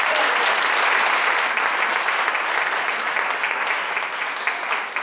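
Audience applauding. The clapping starts abruptly and thins out toward the end.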